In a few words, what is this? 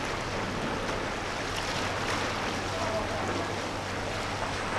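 wind and water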